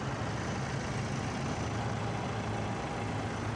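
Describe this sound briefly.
A motor vehicle engine running steadily at idle, a low hum, with a few sharp knocks.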